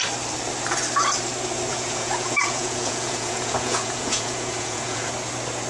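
A tabby cat making a few short, sharp sounds, the two loudest just after the start and about two seconds in, with fainter ones between and after, over a steady low hum.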